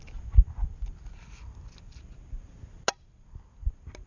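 Handling sounds as butter is worked with a knife into a frying pan: a low bump about half a second in, a few faint light clicks, and one sharp click about three seconds in.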